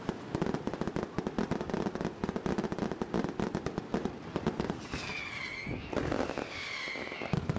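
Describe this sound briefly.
Fireworks display: a dense, continuous rattle of rapid bangs and crackles.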